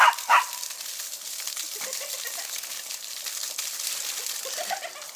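Water gushing up from a broken lawn sprinkler in a geyser-like column, a steady hiss, with two short loud vocal sounds just after the start.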